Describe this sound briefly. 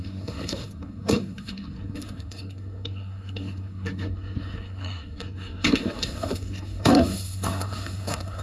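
Handling sounds from fitting a rubber strip along the edge of an aluminium speed square and trimming it with a snap-off utility knife: scattered small clicks and rubbing.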